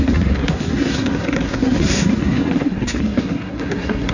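Electric unicycle's tyre rolling along a wooden boardwalk: a steady low rumble with a few short clacks from the planks.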